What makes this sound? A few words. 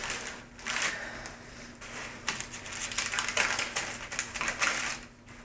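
paper wrappers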